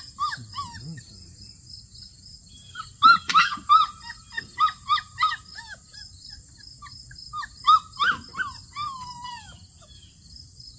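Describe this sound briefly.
St. Bernard puppy whining in several bouts of short, high, falling cries with pauses between them, a puppy's bid for sympathy. A steady high insect trill runs underneath.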